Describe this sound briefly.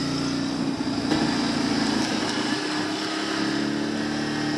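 Fully automatic ATV's engine running as it is ridden along a dirt trail.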